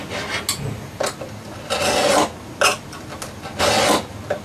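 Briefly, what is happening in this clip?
Steel marking knife drawn along a square, scoring a line across the grain of a hardwood board in a series of short scraping strokes, a couple of them longer.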